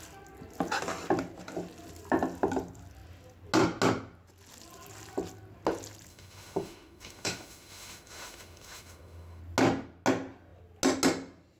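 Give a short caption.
A spatula stirring and tossing spaghetti and vegetables in a nonstick wok: irregular scrapes and knocks of the spatula against the pan, a few of them much louder strikes.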